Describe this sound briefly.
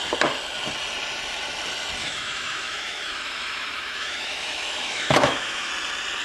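Steady hiss of an acetylene soldering torch's flame.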